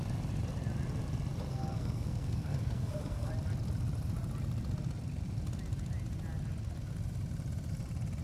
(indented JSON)
{
  "title": "Oxford Rd, Reading, UK - Vintage and Classic motorbikes at Woodcote Steam Rally",
  "date": "2019-07-14 16:51:00",
  "description": "Recorded at the Woodcote Steam Rally, lovely event where steam traction engines, steamrollers and a myriad of similar restored vehicles are on show, and have their turn at parading around the show ground. This recording is of the motorcycles doing their round, with a commentary to fit. Sony M10 with built-in mics.",
  "latitude": "51.54",
  "longitude": "-1.07",
  "altitude": "158",
  "timezone": "Europe/London"
}